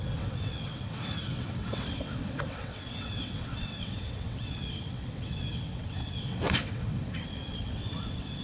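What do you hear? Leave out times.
A golf iron striking the ball off the tee.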